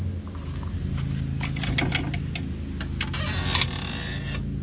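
Clicks and knocks of a wooden chicken coop's door and latch being handled and opened, then a rustling scrape about three and a half seconds in, over a steady low engine-like hum.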